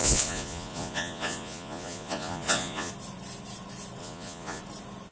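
A spatula stirring vermicelli as it toasts in oil in a stainless steel pot: scattered light knocks and scrapes against the pan, with a ringing clink just after the start. The sound cuts out briefly near the end.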